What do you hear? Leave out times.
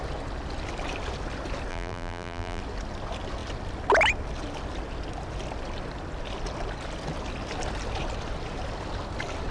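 Steady wash of harbour water lapping at the quay.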